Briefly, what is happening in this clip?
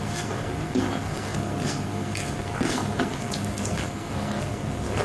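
Close-up eating sounds: wet chewing and mouth smacks, with the soft squish and clicks of fingers mixing rice and chicken-egg curry on a steel plate. Irregular sharp clicks.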